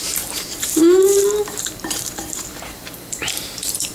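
Close-miked chewing of a spoonful of rice, with a short hummed "mm" about a second in. A few light clicks of a wooden spoon against the dishes follow near the end.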